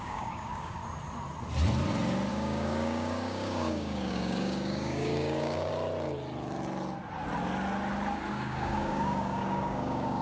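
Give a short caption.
A muscle car engine revs hard under acceleration.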